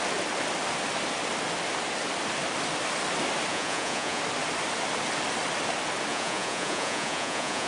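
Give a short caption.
Mountain stream running fast over boulders in shallow rapids: a steady, even rush of white water.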